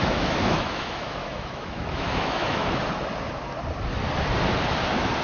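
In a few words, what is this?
waves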